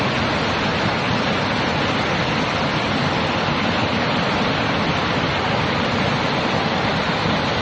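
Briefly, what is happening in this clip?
Whitewater creek rushing over boulders, a steady dense rush of water.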